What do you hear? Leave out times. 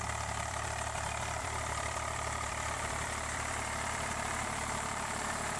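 Eicher 485 tractor's three-cylinder diesel engine running steadily as the tractor drives across a wet paddy field pulling its tillage implement.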